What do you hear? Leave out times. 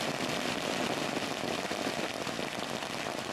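Firecrackers hung on a wooden rack going off in a dense, continuous crackle.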